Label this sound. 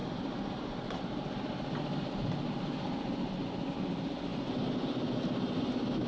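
pressure washer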